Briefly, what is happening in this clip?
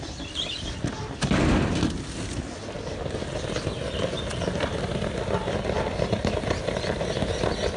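Fire burning in a backyard metal-melting furnace with a steady rushing noise, the flare-up of an aluminium radiator melt that the owner reckons held magnesium.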